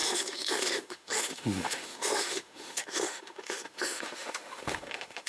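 Someone eating yukgaejang, spicy beef soup with vegetables, with irregular short slurps and chews. There is a brief low murmur about one and a half seconds in.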